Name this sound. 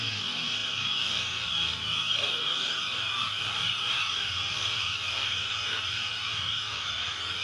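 car engine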